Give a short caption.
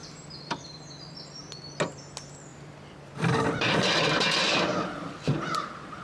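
Small birds singing in short chirping phrases over a faint steady low hum.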